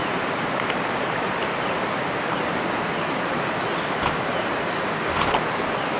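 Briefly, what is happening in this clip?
Forest ambience.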